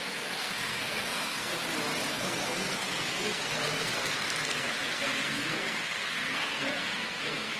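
Märklin HO-scale TEE railcar train (model 3471, RAm) running along the layout track, a steady noise of the motor and wheels on the rails, with people chatting in the background.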